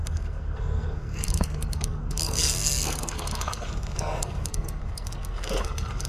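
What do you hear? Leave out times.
Spinning reel being cranked against a hooked carp, its gears whirring and clicking in repeated spells.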